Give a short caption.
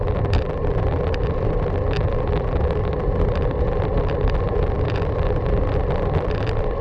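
Steady wind and tyre rumble of a bicycle ride picked up by a GoPro Hero 4, with frequent small clicks and rattles.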